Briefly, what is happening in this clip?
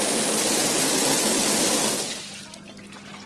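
Hydro massage jets of a wooden hot tub spraying water hard across the tub above the water line and splashing against the wall.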